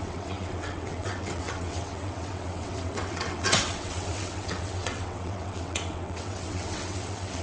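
Light kitchen handling noises, short clicks and scrapes of utensils, the loudest about three and a half seconds in, over a steady low hum.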